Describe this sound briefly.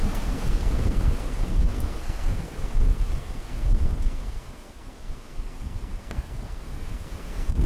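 Thunderstorm: a low rumble of thunder with wind and rain.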